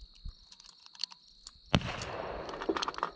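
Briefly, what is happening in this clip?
Steady high-pitched buzz of insects.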